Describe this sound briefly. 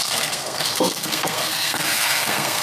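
Chicken wings sizzling in thick curry paste in a frying pan, stirred with a wooden spatula that scrapes the pan and knocks against it now and then.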